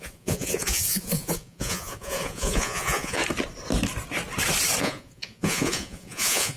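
Cardboard box flaps being opened and boxed firework cakes shifted and lifted out by hand: irregular rustling, scraping and light knocks of cardboard against cardboard.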